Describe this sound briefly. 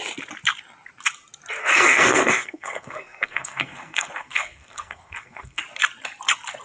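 Close-up eating sounds of a person chewing mouthfuls of sardines and rice, with many short wet clicks and smacks of the mouth.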